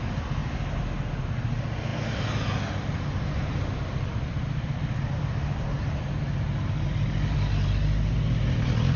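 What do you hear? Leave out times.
Cars and motorcycles driving past on a mountain road, each one swelling and fading, about five passes in all, over a steady low engine hum.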